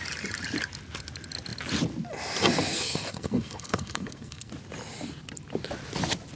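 Fishing reel being wound in against a bent rod with a fish on, a run of faint clicks and small knocks from the reel and handling, with a brief rush of hiss about two seconds in.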